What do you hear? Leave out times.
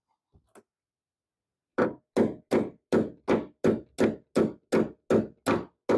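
Small hammer tapping metal on metal, driving a roller pin up into a Chevy S10 door hinge.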